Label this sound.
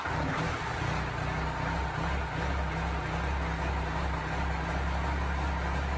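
truck engine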